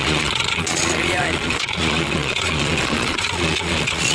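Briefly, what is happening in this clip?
Sonalika diesel tractor engine running with its exhaust silencer removed, open-pipe exhaust loud and rapidly pulsing.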